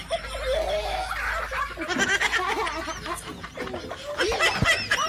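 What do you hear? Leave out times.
A person laughing and chuckling on and off, loud and close.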